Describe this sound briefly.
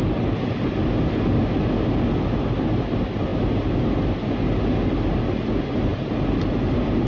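Steady low road noise inside a car's cabin while driving at expressway speed.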